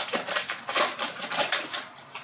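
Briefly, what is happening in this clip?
Cellophane wrapper of a Prizm trading-card cello pack crinkling and crackling as it is torn open.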